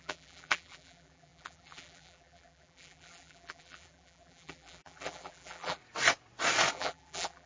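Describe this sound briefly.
Hands working wet hair against a plastic highlighting cap.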